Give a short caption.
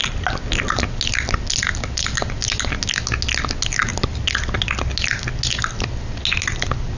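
Close-miked ASMR wet-finger sounds: wet fingers worked together near the microphone, giving a rapid stream of sticky, wet clicks.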